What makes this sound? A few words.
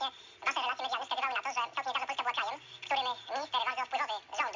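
voice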